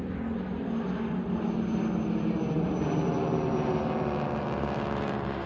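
Four propeller airplanes flying overhead in close formation with a steady engine drone. The drone builds to its loudest about halfway through, then drops slightly in pitch as the formation passes.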